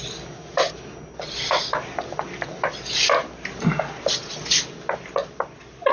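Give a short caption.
Whiteboard eraser wiping marker ink off a whiteboard: a run of quick, irregular rubbing strokes mixed with sharp knocks and ticks as the eraser meets the board.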